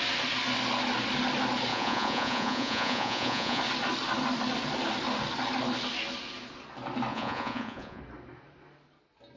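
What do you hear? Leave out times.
Vintage 1970s Kohler floor-mount toilet flushing.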